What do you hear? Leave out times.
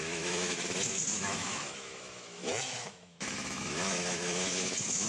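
2003 KTM 250 SX two-stroke dirt bike engine revving while the bike is ridden, its pitch rising and falling with the throttle.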